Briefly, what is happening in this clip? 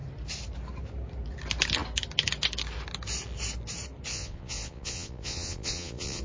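Aerosol spray-paint can hissing in many short, repeated bursts as a light coat of paint goes onto a bare steel moped frame.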